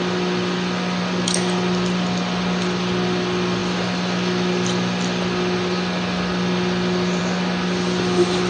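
Steady low electrical hum over quiet room tone, with a few faint clicks.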